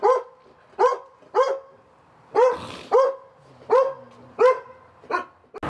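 A dog barking repeatedly, about eight sharp barks spaced roughly half a second to a second apart. Near the end the barking stops and a steady rush of noise cuts in suddenly.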